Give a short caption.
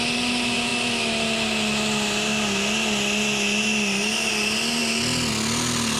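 Light limited super stock pulling tractor's turbocharged diesel engine running at full throttle under load while pulling the sled.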